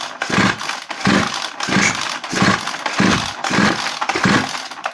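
Two-stroke chainsaw's recoil starter cord pulled about eight times in quick even strokes, the engine turning over against compression without firing. It is being cranked to check for ignition spark at a spare plug fitted in the plug cap.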